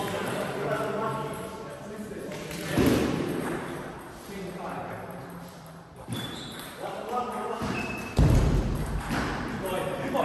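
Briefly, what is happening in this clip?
Indistinct voices echoing in a large sports hall.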